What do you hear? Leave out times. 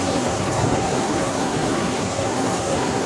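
Small mountain waterfalls pouring over rocks: a steady rush of falling water.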